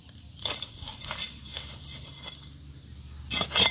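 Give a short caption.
A long metal spoon scraping and scooping hot ash and charcoal in a hearth, in a few separate strokes.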